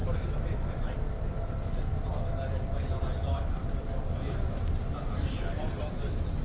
London Gatwick Airport (LGW), West Sussex, UK - shuttle ride to north terminal
London Gatewick airport, shuttle ride to the north terminal, elevator, airport ambience
(Sony PCM D50, OKM2 binaural)
5 June, 14:30